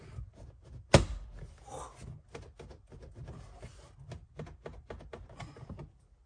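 Plastic rear interior trim panel of a Shelby GT350R being worked loose by hand, with a sharp snap about half a second in, then smaller clicks, knocks and rubbing of plastic as its retaining clips are pried at.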